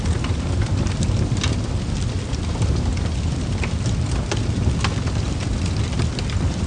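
Fireplace fire burning: a steady low rumble of flames with scattered sharp crackles and pops.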